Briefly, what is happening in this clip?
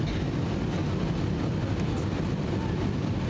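Airliner jet engines at takeoff power during the takeoff roll, heard from inside the cabin: a loud, steady rumble, heavy in the low end.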